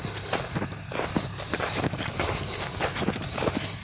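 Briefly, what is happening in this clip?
Footsteps of a person walking over dry dirt and stubble at an unhurried pace.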